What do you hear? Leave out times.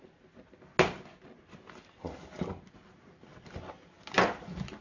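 Cardboard box being opened: a knife blade slitting the packing tape along the seam, with hands scraping and knocking the box.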